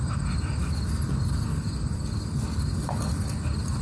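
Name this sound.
insects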